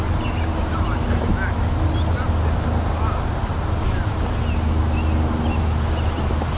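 Near-quiet background with faint, scattered short bird calls over a low steady hum.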